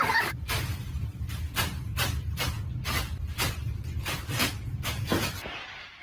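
Crumpled paper crinkling in a regular rhythm, about three sharp crunches a second, as a cat treads on it.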